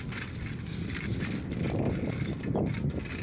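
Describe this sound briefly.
Wind rumbling on the microphone of a phone carried on a moving bicycle, with light rattling clicks.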